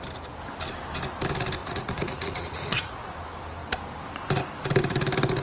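Marking knife scribing lines across soft timber along a ruler: two scratchy strokes, one about a second in and one near the end, with a few light clicks of the knife and ruler being set between them.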